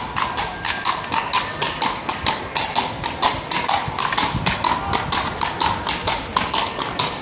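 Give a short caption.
Horse's hooves clip-clopping on stone paving.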